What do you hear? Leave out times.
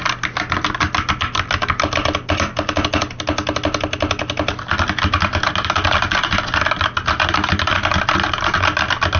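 Fast typing on a Logitech K835 TKL aluminium-framed mechanical keyboard with TTC Red linear switches: a dense run of keystroke clacks with a few brief pauses.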